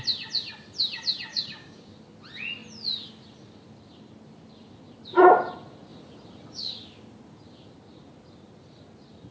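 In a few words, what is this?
dog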